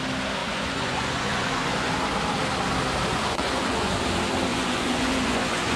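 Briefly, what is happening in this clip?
Rushing and splashing water of a pool's current channel and waterfall, heard close at the waterline, over a steady low hum.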